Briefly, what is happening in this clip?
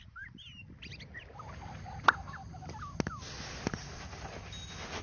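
Birds chirping in short calls, with a few sharp clicks and a steady low rumble underneath.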